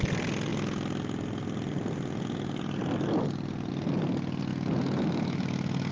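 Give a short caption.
Road noise from a car and a cruiser motorcycle travelling side by side at highway speed.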